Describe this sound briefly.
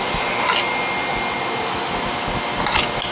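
Metal spoon clinking a few times against a stainless steel bowl as strawberries are scooped out, over a steady background hum.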